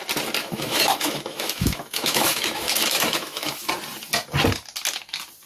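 Hand rummaging inside a cardboard box of packaged fishing tackle: irregular rustling of cardboard and plastic wrapping with small clicks, and one dull knock about one and a half seconds in.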